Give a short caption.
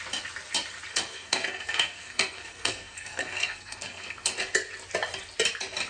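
Ground masala paste sizzling and spattering as it hits hot oil in a kadai.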